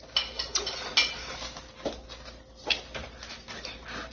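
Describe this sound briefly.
Fork and chopsticks clinking and scraping against plates while noodles are eaten.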